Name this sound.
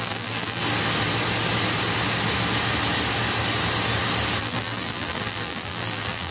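background hum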